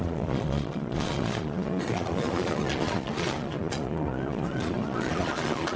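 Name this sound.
police siren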